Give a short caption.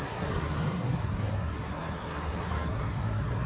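City street traffic noise: a steady low rumble of passing road vehicles that swells and eases a few times.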